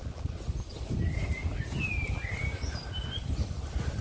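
A wild bird giving a few short whistled chirps, some sliding in pitch, over a steady low rumble.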